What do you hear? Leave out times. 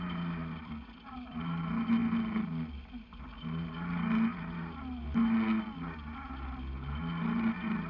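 Muffled drone of a fishing boat's motor heard underwater through the camera, its pitch wavering, with a few sharp knocks.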